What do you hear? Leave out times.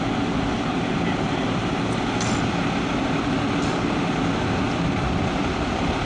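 Pierce Arrow XT fire engine's diesel idling steadily in the open station bay, a constant running sound with a low steady hum, before it pulls out.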